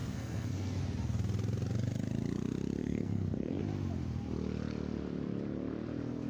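Road vehicle engine accelerating, its pitch climbing, dropping once about three and a half seconds in, then climbing again before it fades, over steady city traffic noise.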